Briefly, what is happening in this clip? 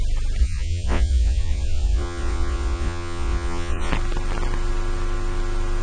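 Steady electrical mains hum.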